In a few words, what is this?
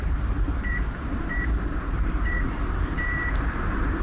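multimeter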